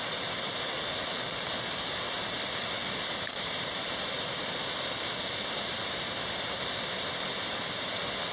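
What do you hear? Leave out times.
Small waterfall cascading into a rock pool, a steady rushing of water.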